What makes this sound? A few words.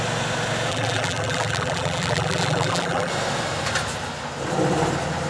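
truck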